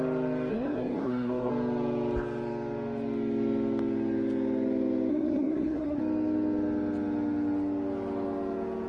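Federal Signal 2T22 dual-tone rotating electromechanical outdoor warning siren sounding a steady two-tone chord during a test. The pitch drifts slowly lower, and the level swells and fades gently as the head rotates. There is one brief low knock about two seconds in.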